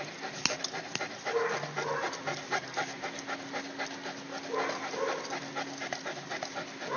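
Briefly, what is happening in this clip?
A St. Bernard panting faintly, with scattered small clicks throughout.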